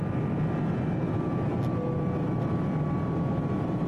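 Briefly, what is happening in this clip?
Boeing 777-300ER's GE90 turbofan engines heard inside the cabin during the climb after takeoff: a steady roar with several high whining tones.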